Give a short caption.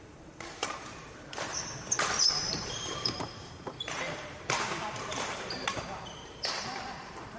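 Badminton rally in a sports hall: a string of sharp racket hits on the shuttlecock and footfalls, with short squeaks of court shoes on the wooden floor.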